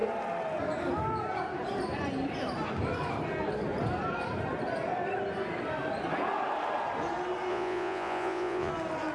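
Basketball game in a gym: the ball bouncing on the court among a constant crowd murmur of voices, with a held voice tone near the end.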